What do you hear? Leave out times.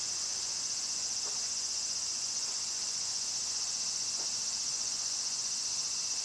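Steady, high-pitched chorus of summer insects shrilling in the forest.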